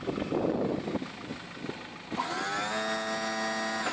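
A clattery rumble for the first second or so. Then a small electric motor, most likely the plough's electro-hydraulic pump, spins up in a rising whine, runs at a steady pitch for about a second and a half, and cuts off sharply.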